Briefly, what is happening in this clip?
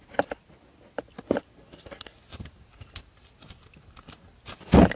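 Slime being kneaded and squeezed by hand: a scattered run of small sticky clicks and pops.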